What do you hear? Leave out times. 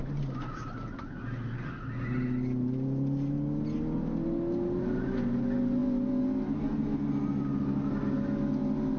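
Honda Integra's four-cylinder VTEC engine and exhaust, heard from inside the cabin during hard driving. The engine note climbs under acceleration and drops away when the driver lifts off, and this happens several times over.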